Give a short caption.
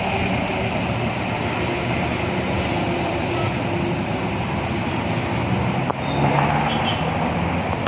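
Steady drone of road traffic, with the low hum of vehicle engines.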